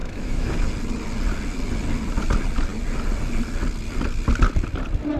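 Mountain bike rolling down a dry dirt singletrack: knobby tyres crunching over dirt and stones, with rattles and a few sharp knocks from the bike over rough ground. A steady low rumble of wind buffets the microphone throughout.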